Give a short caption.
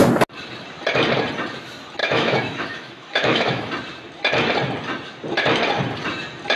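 Sheet-metal stamping presses running.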